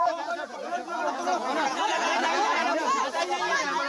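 A crowd of men talking and shouting over one another, many voices at once. A steady, single-pitched bleep tone cuts off about a quarter second in.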